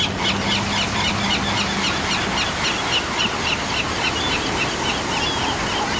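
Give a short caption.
A feeding flock of seabirds on the water, gulls among them, calling in many quick, overlapping squawks over a steady wash of surf and wind.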